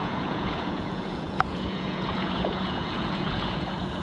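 Steady rush of wind on the microphone and moving river water, with one short sharp click about one and a half seconds in.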